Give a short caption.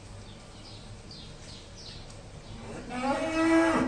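Holstein cattle mooing.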